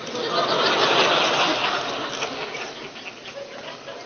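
Audience laughing quietly. The laughter swells about a second in and dies away over the next two seconds.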